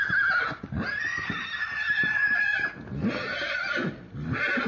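Horse whinnying: four high calls, the first two long and held at a steady pitch, the last two shorter.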